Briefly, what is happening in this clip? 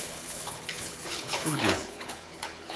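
Clattering and crackling from pit bulls moving about in wire crates and kennels, with many small clicks.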